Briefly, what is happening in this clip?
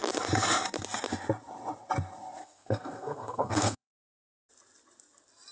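A pointed metal tool being driven and worked through the bottom of a plastic bucket to punch a hole: a string of sharp knocks and scraping crunches in the plastic.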